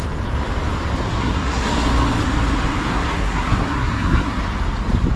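Street traffic: a steady low rumble, with a vehicle passing that swells and fades about one and a half seconds in.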